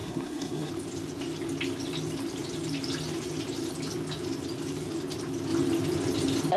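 Chicken frying in hot oil in a pot: a faint steady sizzle with scattered small crackles, over a steady low hum. About six seconds in, a short voice sound falls in pitch.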